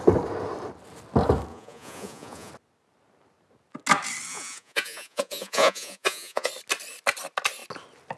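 A run of sharp clicks, knocks and light scrapes from cordless tools and cabinet hardware being handled, broken by about a second of silence near two and a half seconds in, with the clicks coming thick and fast for a few seconds after.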